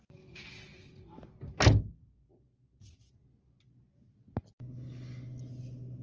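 A hoe chopping into dry soil, with one heavy thud about two seconds in. After a quiet gap and a click, a car engine idles with a steady low hum, heard from inside the cabin.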